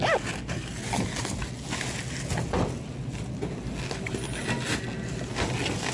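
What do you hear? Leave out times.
Thin plastic shopping bag rustling and crinkling as it is handled, with a few sharp knocks.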